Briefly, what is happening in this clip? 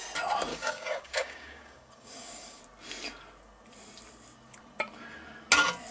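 A slotted serving spoon scraping and clinking in a cast-iron skillet as food is scooped out and laid onto a ceramic plate.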